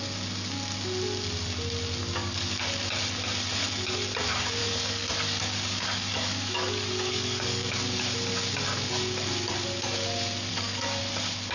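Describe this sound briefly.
Julienned radish sizzling in oil in a frying pan as it is stir-fried, with small clicks and scrapes of the utensil against the pan.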